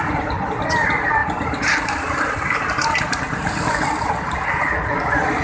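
Large flock of rock pigeons cooing together in a steady, dense murmur.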